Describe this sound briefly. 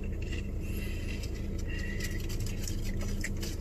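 Soft, quiet chewing of a stuffed churro, with a few faint clicks from the mouth, over a steady low hum inside a car.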